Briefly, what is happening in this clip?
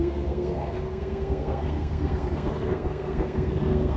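Engine of an approaching racing superbike at high revs, a steady engine note growing louder as it nears.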